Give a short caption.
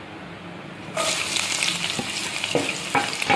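Chopped onions dropped into hot mustard oil in a nonstick pan: a faint hiss.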